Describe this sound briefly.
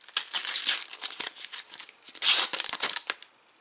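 A Panini sticker packet torn open by hand, its wrapper crinkling and ripping.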